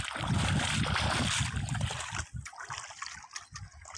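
A large catfish hooked on a spoon lure thrashing and splashing at the water's surface. The splashing is loudest in the first couple of seconds, then dies down.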